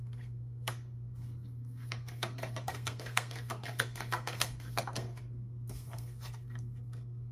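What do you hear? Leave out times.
Tarot cards being shuffled and handled: rapid papery card snaps and flicks in two busy spells, over a steady low hum.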